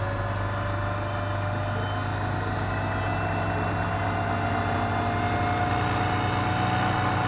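Small 24 V DC scooter motor run up to full power on a speed controller, winding up from about 2,700 to 3,700 rpm: a slowly rising whine over a steady hum. It is noisier than it should be because the tachometer magnet on its shaft unbalances it.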